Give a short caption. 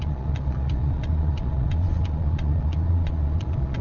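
Car engine idling, heard from inside the cabin.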